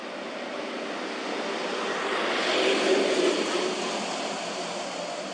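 A motor vehicle passing by: its engine noise swells to a peak about two and a half seconds in, then fades away.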